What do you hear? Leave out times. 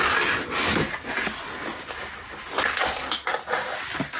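Cardboard packaging being handled as an insert is lifted out of a box: irregular scraping and rustling with a few sharp knocks.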